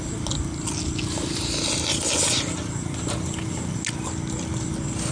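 Sounds of people eating at a table: a few sharp clicks of utensils against bowls and plates and a brief rustle about one and a half seconds in, over a steady low hum.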